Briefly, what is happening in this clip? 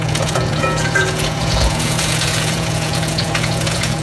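Whole blue crabs frying in hot oil in a wok.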